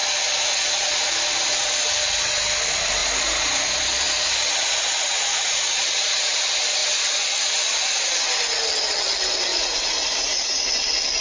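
Dongcheng 801 angle grinder's brushed motor running steadily at full speed with no disc fitted, a constant high whine over motor noise, dipping slightly in pitch about eight to nine seconds in. It runs without cutting out on freshly replaced carbon brushes, the worn brushes having made it stop while running.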